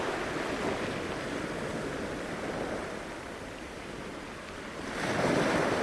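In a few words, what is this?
waves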